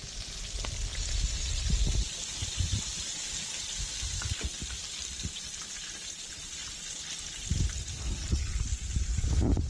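Breaded fish fillets frying in hot oil in a skillet: a steady sizzling hiss with scattered pops, and occasional knocks as metal tongs turn and lift the pieces.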